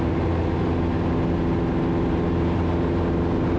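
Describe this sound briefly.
Piper Super Cub's engine and propeller running steadily at constant power in level flight, heard from inside the cabin.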